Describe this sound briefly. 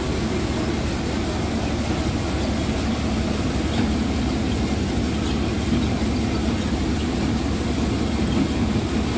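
Threshing machine running steadily while threshing pearl millet: a loud, continuous mechanical drone that does not change.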